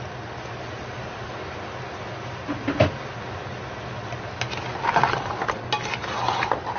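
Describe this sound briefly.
Crabs and leeks being stirred in a pot with a wooden utensil: an irregular clatter of shells and utensil knocking against the pot, over a steady background hum with light sizzling.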